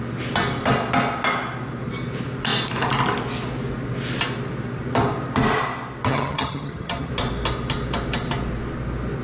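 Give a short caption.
Ball-peen hammer tapping steel shims in under a steel pipe joint to raise it into line. The metallic taps come singly and in quick clusters of several, over a steady low hum.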